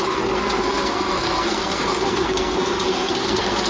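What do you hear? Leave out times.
Motor-driven meat grinder running steadily as it grinds raw chicken, a constant hum with a dense mechanical rattle.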